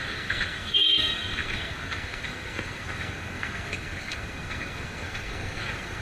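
A short, loud horn toot about half a second in, over a motorcycle engine running steadily at low speed.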